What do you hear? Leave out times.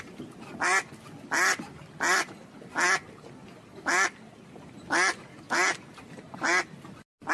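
Duck quacking.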